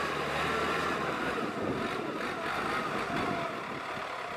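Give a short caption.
Engine of a homemade crawler carrier built from a converted rice harvester, running under load, its pitch rising and falling again and again as the machine works through mud and water.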